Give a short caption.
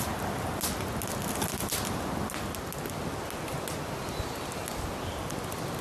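Campfire of burning logs crackling.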